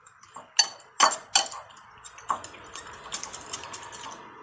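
Eggs being beaten into a chopped-vegetable and spice mixture in a glass bowl: a utensil clicks and clinks against the glass, with a few sharp strikes in the first second and a half, then quicker, lighter beating with a steady wet churning.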